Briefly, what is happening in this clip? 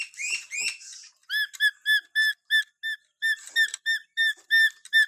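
Black-capped lory whistling in short phrases.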